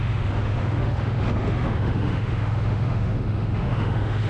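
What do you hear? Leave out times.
Motorcycle engine running steadily at riding speed, a low steady drone under loud wind noise buffeting the microphone.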